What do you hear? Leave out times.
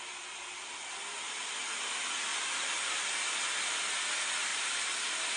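Angle grinder fitted with a polishing pad, its brushed motor whirring while run through a dimmer-type speed controller.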